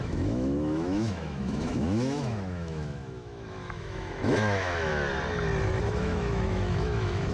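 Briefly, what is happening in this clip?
Yamaha YZ dirt bike engine revving up and down over and over as the bike is ridden, with clatter from the bike over rough ground.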